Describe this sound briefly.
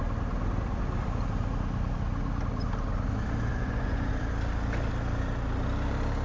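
Motorcycle engine running under way, with a steady low rumble of engine and wind noise. Its pitch climbs gradually several times as the bike picks up speed.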